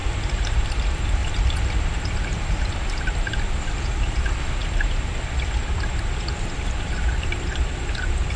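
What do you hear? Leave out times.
Shallow stream running over rocks: a steady babble of flowing water, dotted with many small plinks and bubbles.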